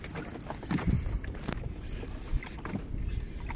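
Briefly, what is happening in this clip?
Wind and water noise on a small open boat at sea.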